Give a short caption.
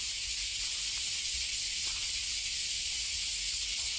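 A steady, high-pitched hiss that does not change, with a low rumble beneath it.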